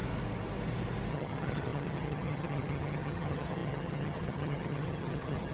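Steady low rumble of a car's engine idling, heard from inside the cabin.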